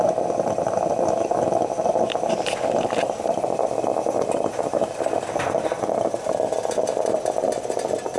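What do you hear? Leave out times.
Bialetti Moka Express stovetop coffee maker brewing on an electric coil burner.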